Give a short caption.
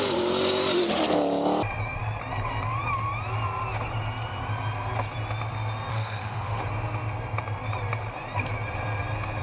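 Rally-raid pickup's engine running hard on a gravel track, a steady drone whose pitch climbs as it accelerates.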